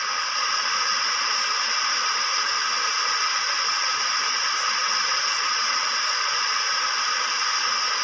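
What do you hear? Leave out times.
A steady, unchanging hiss.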